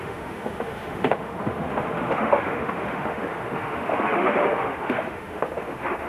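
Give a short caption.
Wind and sea waves washing around a small sailing boat: a noisy rush that swells and eases several times, with a couple of short knocks.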